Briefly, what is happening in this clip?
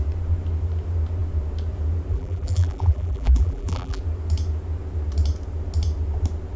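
Irregular clicks of a computer mouse and keyboard, scattered singly and in small clusters, over a steady low hum.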